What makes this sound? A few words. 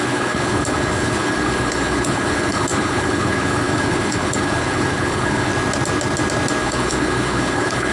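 computer clicks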